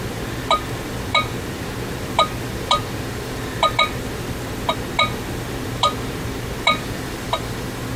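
Handball smacking against a wall: a string of short, sharp pocks, about a dozen, irregularly spaced and often in pairs, each dropping slightly in pitch, over faint hiss.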